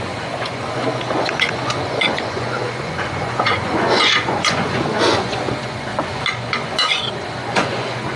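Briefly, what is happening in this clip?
Metal spoon and fork clinking and scraping against a plate while eating rice, in irregular light taps.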